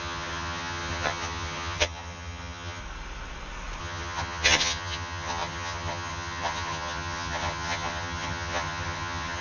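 Clear plastic socket-set cases clicking and clacking as they are handled and slid on a metal display shelf, a few sharp knocks loudest, over a steady background hum.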